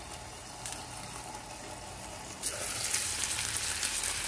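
Chicken pieces frying in butter in a frying pan: a steady sizzle that gets suddenly louder about two and a half seconds in as the lid comes off, with spitting crackles after, and a sharp click near the end.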